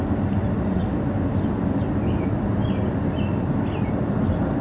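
Outdoor background ambience: a steady low rumble, with a few faint bird chirps near the middle.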